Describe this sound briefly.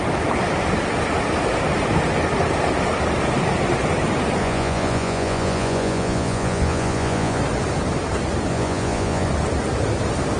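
Steady rush of a fast-flowing river running high.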